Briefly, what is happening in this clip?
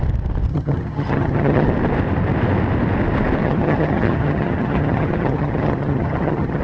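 Strong wind buffeting the camera microphone under an open parachute canopy: a loud, steady rushing roar heaviest in the low end.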